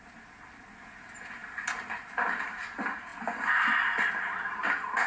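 Television drama sound played through a TV speaker into a room: a faint murmur of background voices that grows louder, with a few light knocks, and a man calling out near the end.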